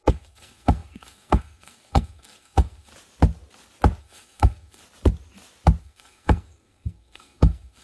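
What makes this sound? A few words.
wood chopping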